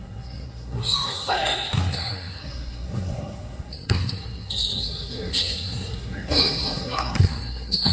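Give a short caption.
Basketball game on a hardwood gym court: the ball bouncing as it is dribbled and passed, short high sneaker squeaks, and players' indistinct shouts, echoing in a large hall.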